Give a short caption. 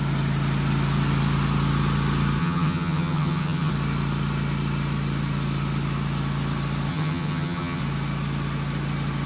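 Wood-Mizer portable band sawmill sawing a cypress log: the mill's engine runs steadily under load as the band blade travels through the wood.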